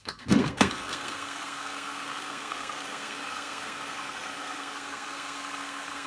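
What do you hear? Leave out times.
Spoon scraping and tapping as mascarpone is spooned into a stand mixer's steel bowl.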